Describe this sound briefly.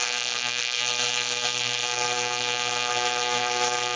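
AC TIG welding arc on aluminum from an HTP Invertig 221, set to 125 Hz AC frequency, giving a steady buzz with faint crackles.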